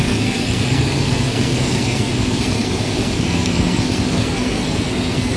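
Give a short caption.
Steady road traffic: cars running on the road, with a constant low engine hum.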